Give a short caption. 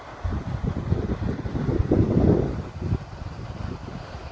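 Wind buffeting the microphone in irregular low gusts over a faint, steady outdoor background.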